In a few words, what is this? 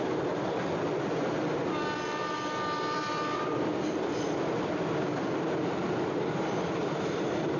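train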